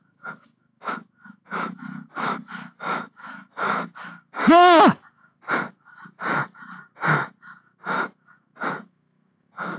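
A frightened rider breathing hard in quick, short gasps about twice a second, with one brief cry about five seconds in that rises and falls in pitch and is the loudest sound.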